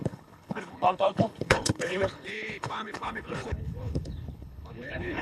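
Men shouting and calling out across a football pitch, mixed with sharp thuds of a football being kicked; the loudest strike comes a little over a second in.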